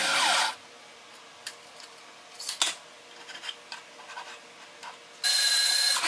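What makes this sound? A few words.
cordless drill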